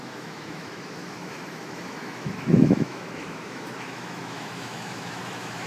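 Steady low outdoor background noise with a faint hum, and a short voiced murmur from a man about two and a half seconds in.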